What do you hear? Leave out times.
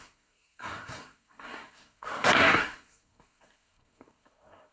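A sheet of paper handled close to the microphone.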